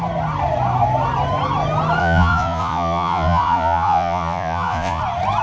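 Police car sirens: one warbles rapidly up and down, about four times a second, while a second wails slowly up and down over a couple of seconds. They are heard from inside a following car, over its engine and road rumble.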